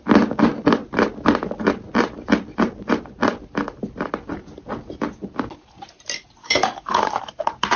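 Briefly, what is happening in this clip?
Close-miked chewing of watermelon: rapid crisp crunching bites, in bursts with short pauses between mouthfuls.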